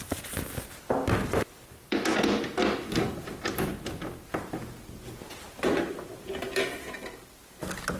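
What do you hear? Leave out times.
Handling sounds of a small flux-core welding machine and its accessories on a wooden workbench: a string of irregular knocks and thunks, with rustling from the carrying strap and torch cable, and the side cover being opened and the wire spool handled.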